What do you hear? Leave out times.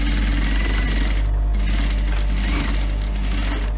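Industrial flatbed sewing machine stitching a folded strip of faux leather in three short runs.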